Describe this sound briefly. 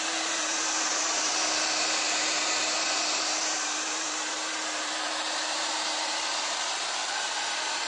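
Corded electric hand drill running with no load, powered from a 12 V battery through a car power inverter.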